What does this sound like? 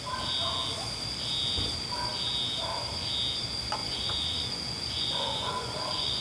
Soundscapes > Urban
The colonial town of Santa Lucia was founded in the 16th century and is famous for its traditional silver filigree jewelry craftsmanship.